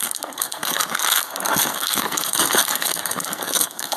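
Hands handling sneaker packaging: irregular crinkling and rustling with small scrapes and taps as the shoes and the box's foam insert are moved about.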